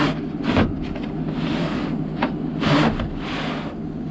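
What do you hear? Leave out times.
Plastic drawers of a Gearwrench mechanics tool case sliding in and out, with several soft sliding swishes and a series of short knocks and clicks as the drawers and the tools in them are handled.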